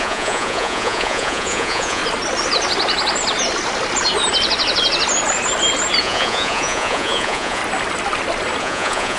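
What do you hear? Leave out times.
A steady running stream, with birds chirping and trilling in two short spells.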